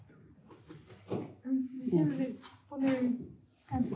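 Speech: a person talks briefly from just over a second in, after a moment of low background noise.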